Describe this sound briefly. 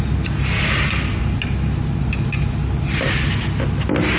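Steady low hum of a powered-up projector's cooling fans and light engine, with a few light clicks.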